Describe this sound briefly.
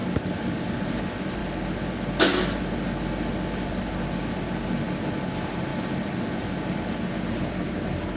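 Steady hum of a surface grinder running.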